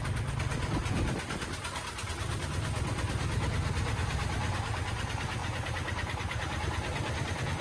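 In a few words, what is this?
truck engine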